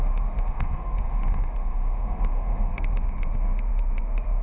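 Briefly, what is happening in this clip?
Wind rushing over the microphone and tyre noise of a bicycle coasting fast downhill on asphalt, steady and loud, with scattered irregular clicks and knocks.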